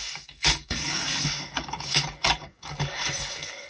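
Sliding-blade paper trimmer in use on card strips: a few sharp plastic clicks from the cutting rail and blade carriage, the loudest just over half a second in, with a soft scrape of the blade and paper between them.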